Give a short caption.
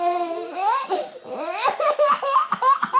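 A young child laughing.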